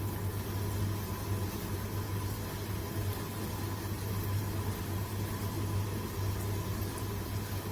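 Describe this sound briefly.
Steady hum and rush of a commercial Chinese wok station, its gas burner running under a wok of boiling soup, with water pouring from the wok-station tap. A faint steady high tone runs over it.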